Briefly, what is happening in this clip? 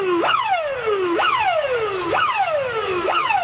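Loud ambulance siren.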